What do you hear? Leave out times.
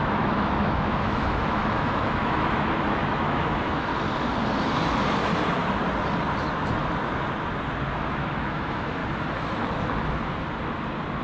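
City road traffic.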